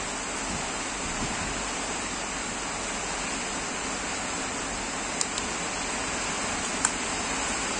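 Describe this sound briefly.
Steady hiss of background noise, with a few faint, isolated clicks and knocks from handling an old Ryobi 277 spinning fishing reel.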